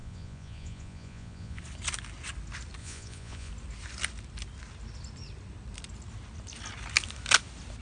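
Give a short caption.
Hands handling a string-and-bamboo snare bird trap on dry ground.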